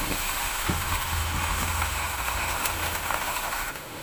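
Ghee sizzling on a hot tawa under a stuffed paratha as it starts to fry: a steady hiss that softens about three and a half seconds in.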